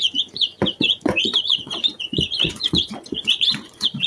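A box full of young chicks peeping: many short, high, falling cheeps overlapping without a break. A few soft knocks sound among them.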